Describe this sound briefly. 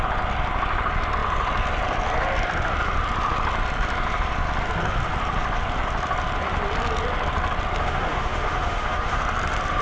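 Model train running along the track, heard from a camera riding on it: a steady mechanical hum with a constant whine. Voices murmur in the background.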